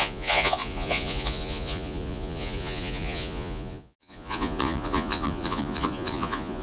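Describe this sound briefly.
Kitchen food-preparation sounds: scattered light clicks and knocks of utensils and containers, with wet, liquid handling, over a steady low hum.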